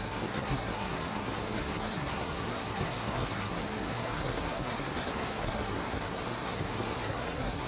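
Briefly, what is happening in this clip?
Steady rush of wind buffeting a roof-mounted camera on a truck at highway speed, mixed with tyre hiss on wet road.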